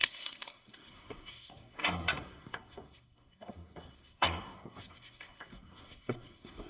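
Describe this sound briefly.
Irregular metal knocks, clanks and scrapes as a steel snow plow mounting bracket is worked into place against a pickup's frame and small hardware is handled, with a dozen or more separate knocks of varying loudness.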